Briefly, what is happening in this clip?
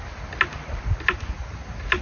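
A knife cutting potatoes and knocking down onto a wooden cutting board.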